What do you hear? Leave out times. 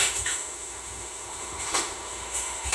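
Kitchen handling noises.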